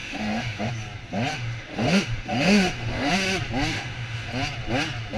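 Off-road dirt bike engine revving up and down over and over as the throttle is worked, its pitch rising and falling about twice a second, over a steady rushing hiss.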